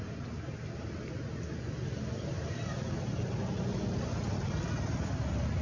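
Steady low rumbling noise with a hiss above it, slowly growing louder.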